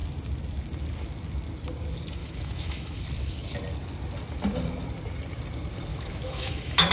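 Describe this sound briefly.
An egg frying in a skillet on top of a wood stove: a soft sizzle with scattered small pops and ticks over a steady low rumble.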